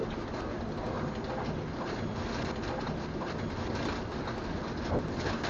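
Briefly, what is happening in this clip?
Steady rain falling outside a window, with drops pattering and ticking on a concrete ledge.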